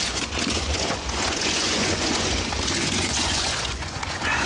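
Close handling and movement noise: rustling, scraping and a dense, irregular run of small knocks and clicks, as of someone shifting about and handling gear in a tight space.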